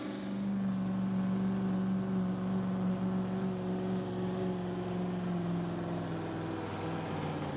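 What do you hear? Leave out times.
Modified Iveco diesel truck pulling a weight-transfer sled at full throttle.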